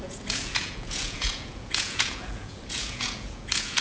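Still-camera shutters clicking irregularly, about a dozen sharp clicks over a few seconds, with a low murmur of voices.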